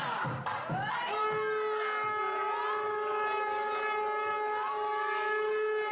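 Conch shell (sangu) blown in one long, steady note that begins about a second in, after a short break filled with noisy rumbling.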